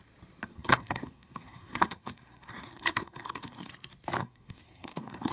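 Hard oyster shells clicking and scraping against each other and against a plate as an oyster is pried open by hand, in a series of irregular sharp clicks.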